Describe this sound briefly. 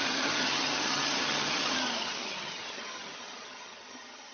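A workshop electric motor switches on with a loud steady hum and hiss.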